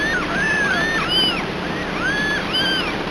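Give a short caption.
Newborn Ragdoll kittens mewing as they nurse.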